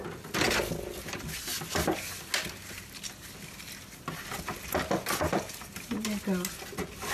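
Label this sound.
foil pan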